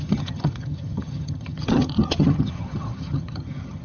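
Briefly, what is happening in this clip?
Handling noise from a phone camera being moved against clothing.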